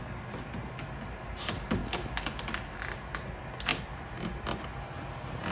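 Gloss black vinyl wrap film crackling and clicking as fingertips press and work it down over the studded plastic front grille of a Mercedes GLC 300. Faint, irregular clicks come in small clusters, with a brief rustle near the end.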